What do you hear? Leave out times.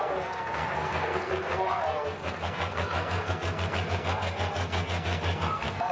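A pro stock pulling tractor's diesel engine idles.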